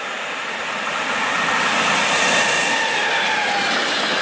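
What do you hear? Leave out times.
Red DB electric freight locomotive approaching and passing close at speed, hauling empty double-deck car-transport wagons.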